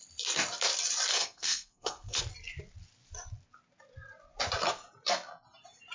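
Plastic shrink-wrap being torn off a sealed Panini Select UFC trading card box and its cardboard lid opened. The sound is a burst of crackling rustles in the first second and a half, then several sharp snaps and crinkles.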